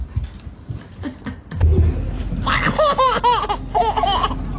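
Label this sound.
child laughter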